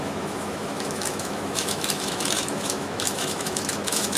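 Small paper sweetener packets being handled and torn open, a series of soft papery crinkles and rustles starting about a second in.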